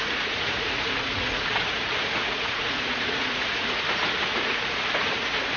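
Rain falling steadily, an even hiss with scattered drops ticking. A faint low hum comes and goes underneath.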